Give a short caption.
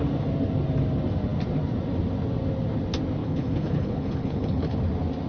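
Scania G460 truck heard from inside the cab while driving with a heavy load: the diesel engine runs steadily with tyre and road noise and a few light clicks and rattles.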